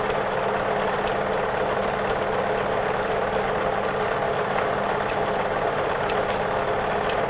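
Super 8 film projector running steadily: an even mechanical whirr with a constant low hum beneath it.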